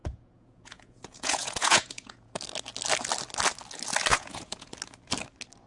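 A foil trading-card pack wrapper being torn open and crinkled by hand, in a run of crackly tearing and crumpling sounds lasting about five seconds. A single click comes just before it.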